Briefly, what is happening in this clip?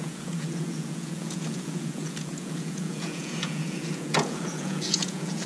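Footsteps on concrete.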